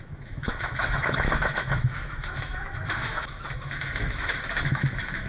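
Airsoft guns firing in an indoor arena: a sharp crack about half a second in, then a quick rattle of rapid shots and BB hits, with scattered clicks after it.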